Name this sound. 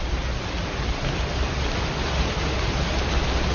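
rain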